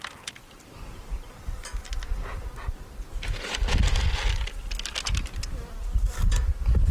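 Honeybees buzzing around an open hive, with scattered sharp clicks. A strong low rumble sets in about three and a half seconds in.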